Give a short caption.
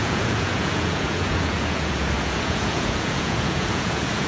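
Ocean surf breaking and washing up the beach in a steady rush, with wind gusting on the microphone.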